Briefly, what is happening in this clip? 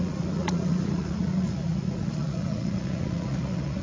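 A steady low motor hum.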